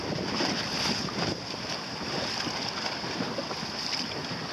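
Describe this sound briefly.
Steady wind noise on the microphone over the wash of choppy sea water.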